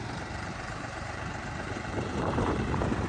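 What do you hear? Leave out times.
Tractor engine running under load as it pulls a bed planter, a low rumble of rapid exhaust pulses.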